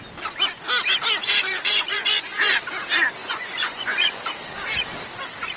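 Sooty terns calling, many short nasal calls overlapping in a busy chorus that thins out after about four seconds.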